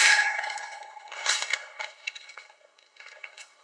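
Plastic BBs from a toy gun striking metal cans. The first hit gives a loud ringing clang that dies away over about a second, a second hit comes about one and a half seconds in, and lighter clinks and rattles follow as the cans are knocked over.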